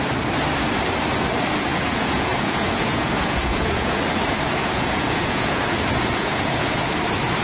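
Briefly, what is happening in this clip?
Spa hydrotherapy pool bubbling and churning from its jets, with water spouts pouring into it: a steady rush of water.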